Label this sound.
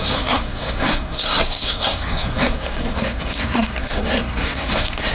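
ice chewing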